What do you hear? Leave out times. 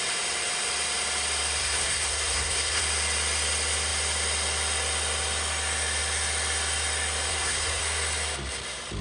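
1975 Honda CVCC's four-cylinder engine running with the radiator removed, water pump turning to push hose water through the block.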